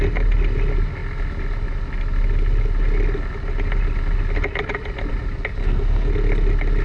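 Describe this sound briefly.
ATV engine running steadily while riding a rough, rooty trail, with scattered knocks and rattles as the machine goes over rocks and roots.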